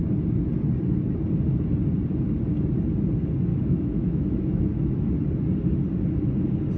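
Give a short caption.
Steady cabin roar of a Boeing 737 climbing after takeoff: engine and airflow noise heard from inside the passenger cabin, a dull low rumble that holds even throughout.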